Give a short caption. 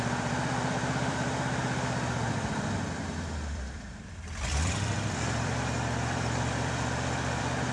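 Pickup truck engine revving while the truck is stuck nose-down in a snow crack.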